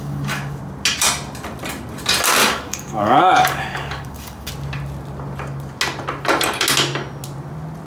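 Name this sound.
impact wrench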